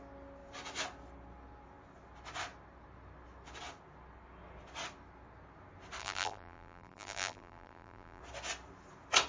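Metal bench scraper scraping against a floured worktop while cutting and separating sourdough ciabatta dough: about nine short scrapes, roughly one a second, with the loudest two close together near the end.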